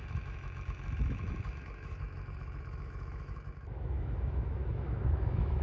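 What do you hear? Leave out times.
Ski-Doo snowmobile engine running and revving, its pitch rising and falling several times, with a few abrupt breaks.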